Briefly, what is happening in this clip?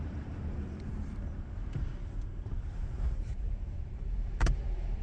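Ford F-150 pickup idling with a steady low rumble.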